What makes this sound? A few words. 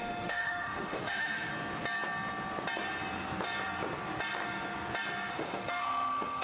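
firecrackers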